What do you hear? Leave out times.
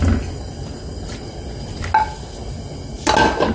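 A spatula clinking and tapping against a plastic bowl and a nonstick frying pan as raw pork slices are scraped into the pan. There are a few separate knocks.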